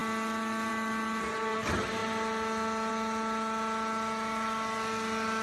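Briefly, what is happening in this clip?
Electric motor and hydraulic gear pump of a vertical baler's power unit running with a steady whine, with two sharp clicks.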